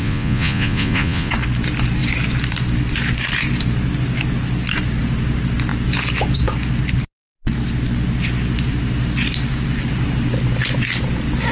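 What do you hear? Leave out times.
Scattered light clicks and taps from handling food and utensils during kitchen preparation, over a faint steady low hum.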